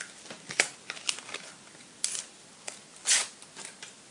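Small sticker packet wrapper being torn open and crinkled by hand: several short, sharp rustles, the loudest about three seconds in.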